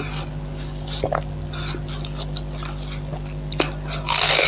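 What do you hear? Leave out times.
Close-up biting and chewing of juicy watermelon slices: sharp crisp clicks of bites.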